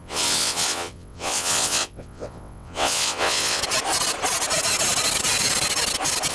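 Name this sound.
angle grinder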